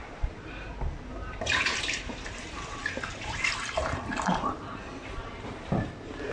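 Water poured from a plastic measuring jug into a stainless steel pot of lentils and vegetables, a faint trickling splash that comes and goes, adding water until it covers the lentils.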